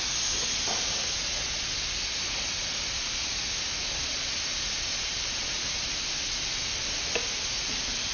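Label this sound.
hiss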